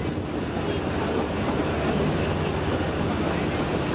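Narrow-gauge Kalka–Shimla toy train running along the track, heard from beside an open carriage window: a steady rumble and rattle of wheels and carriage. There is a brief sharp click at the very start.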